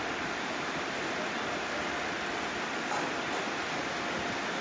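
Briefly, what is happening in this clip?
Express car wash tunnel running: water pours in curtains from an overhead waterfall applicator and spray arches onto a passing car while tall side-wash brushes spin against it. The result is a steady, even rushing hiss.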